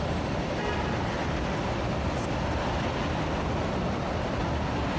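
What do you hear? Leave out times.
City street traffic.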